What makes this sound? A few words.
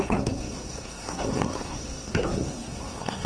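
ladle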